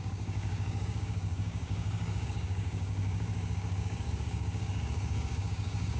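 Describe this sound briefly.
Suzuki GS500's air-cooled parallel-twin engine idling steadily.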